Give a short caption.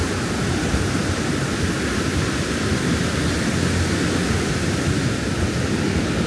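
Steady, continuous wash of ocean surf mixed with wind, an even hiss with no separate breaks or impacts.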